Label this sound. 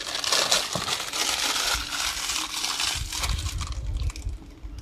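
plastic bag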